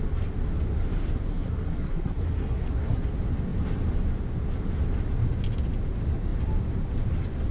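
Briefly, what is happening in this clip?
Mercedes Actros truck cruising at steady motorway speed, heard from inside the cab: an even, steady low drone of engine and tyre noise.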